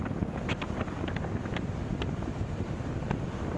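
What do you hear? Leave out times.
Wind buffeting the microphone of a camera mounted on a moving car. It makes a steady low rumble with many short, scattered crackles.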